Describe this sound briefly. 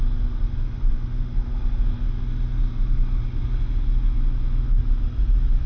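Steady low rumble of wind on the action camera's microphone during a parasail ride.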